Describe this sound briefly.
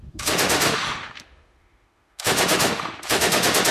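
Bren light machine gun firing about eleven bursts of automatic fire.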